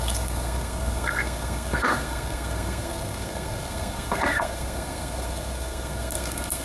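Runner ducks quacking while feeding: a few short, separate quacks, the loudest about two seconds in, a pair a little past the middle and another near the end.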